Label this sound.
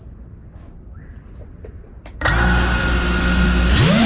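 drone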